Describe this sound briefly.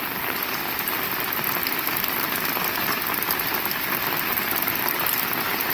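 Heavy rain falling steadily, a dense hiss of countless drops striking surfaces.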